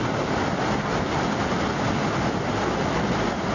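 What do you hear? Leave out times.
Waterfall pouring close by: a loud, steady rush of falling water.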